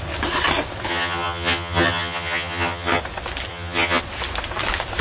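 Foil Pokémon booster packs crinkling and rustling as a stack of them is shuffled by hand, with scattered sharp crackles.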